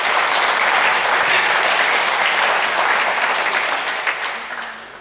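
Audience applauding, a dense patter of many hands clapping that dies away over the last second or so.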